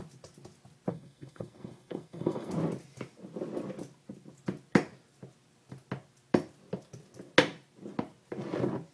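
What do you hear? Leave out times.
A kitchen scraper spreading and pressing thick banana-nut paste into a small glass Pyrex dish: irregular soft scraping strokes.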